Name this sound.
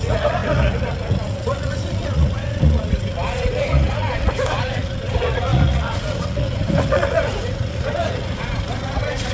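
truck engine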